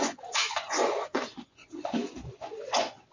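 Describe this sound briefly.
A person chewing mouthfuls of mutton, rice and greens close to the microphone: irregular bursts of chewing and mouth sounds with short pauses between them.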